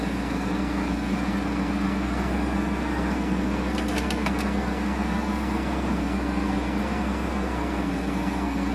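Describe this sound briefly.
Bobcat E10 mini excavator's diesel engine running steadily as it digs a trench.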